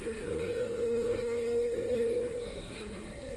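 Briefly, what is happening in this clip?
Two-stroke glow engine of a model airplane (Rossi 53 with tuned pipe) running as a thin, steady whine that slowly rises in pitch.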